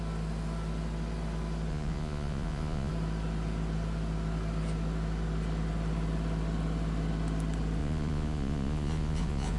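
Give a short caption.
Kubota compact tractor's diesel engine running steadily.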